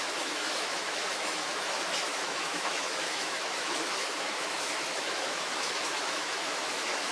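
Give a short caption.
Steady rain falling: an even hiss with faint scattered drop ticks.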